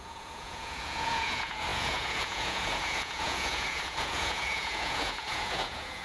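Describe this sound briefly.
TransPennine Express class 802 bi-mode passenger train passing through a station at speed.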